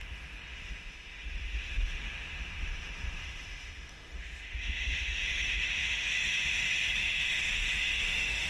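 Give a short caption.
Wind buffeting the microphone of a camera carried by a downhill skier, under the hiss of skis scraping over packed snow. The scraping swells with each turn.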